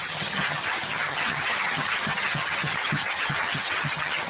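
Audience applauding, with a few voices mixed in.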